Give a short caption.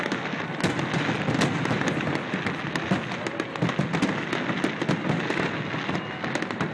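A fireworks display at full barrage.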